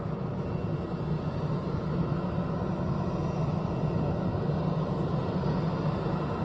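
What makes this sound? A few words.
jet engine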